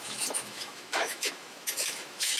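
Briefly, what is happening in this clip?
Flat rattan reed and basket clips being handled as a rim row is clipped around a basket: scattered short clicks and a few brief rustling scrapes of reed.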